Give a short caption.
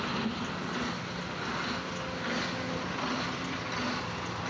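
Kobelco SK220 hydraulic excavator's diesel engine running steadily under working load, with a warning beeper sounding in an even repeating pattern over it.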